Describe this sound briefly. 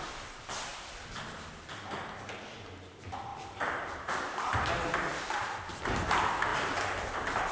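Table tennis rally.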